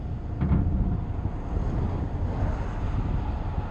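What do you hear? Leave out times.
Rushing wind and road noise on a camera mounted on the open bed of a moving flatbed truck, with lorries and cars running close behind and alongside.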